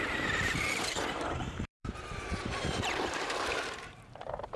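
Traxxas radio-controlled short-course truck running over dirt and gravel, its motor whining higher as it speeds up during the first second. The sound cuts out for a moment, then the whine falls away, and near the end it is quieter, with scattered clicks of stones.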